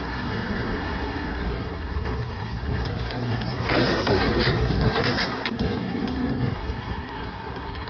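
Diesel engine of an automated side-loader garbage truck running and revving up and down, with a few loud clunks about halfway through.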